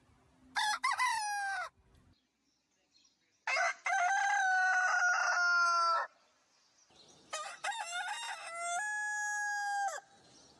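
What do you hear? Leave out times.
Roosters crowing.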